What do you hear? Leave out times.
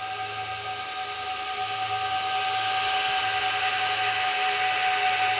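An IBM System x3650 M3 server's cooling fans spin up at power-on for its first boot.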